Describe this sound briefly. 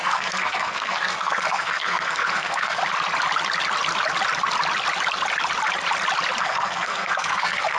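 Running water trickling and splashing steadily, like a small stream, with a dense patter of small drips and splashes.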